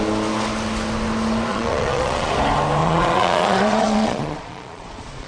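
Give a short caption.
Several modified cars accelerate hard away one after another on a wet road, a Nissan Skyline R34 among them. Each engine's pitch rises through the revs and drops at the gear changes. Tyres hiss on the wet tarmac underneath.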